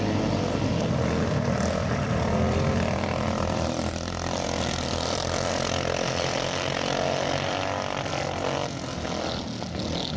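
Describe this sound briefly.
A pack of 390 cc single-cylinder four-stroke dirt-oval racing karts running at race pace round the track. Their engine notes rise and fall as they accelerate out of the turns and pass by.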